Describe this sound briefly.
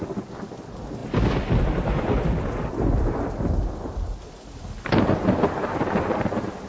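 Thunderstorm: loud thunder with rain.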